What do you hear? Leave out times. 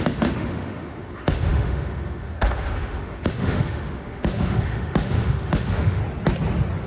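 Aerial firework shells from a Senatore Fireworks display bursting in a steady barrage.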